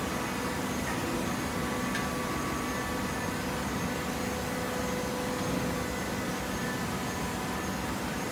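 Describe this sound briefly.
Horizontal hydraulic baler running: a steady machine hum with several faint, steady whine tones over it.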